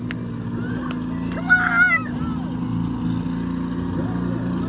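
Demolition derby car engines running steadily under crowd chatter, with a brief loud shout about one and a half seconds in.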